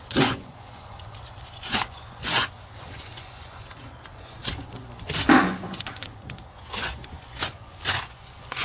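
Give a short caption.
Knife blade working between an alligator gar's armored, scaly skin and its meat as the skin is peeled back.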